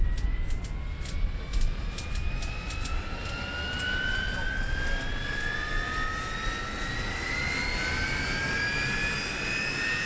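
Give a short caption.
Jet Provost's Armstrong Siddeley Viper turbojet starting up.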